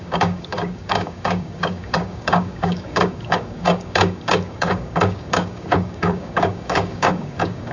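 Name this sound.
ratchet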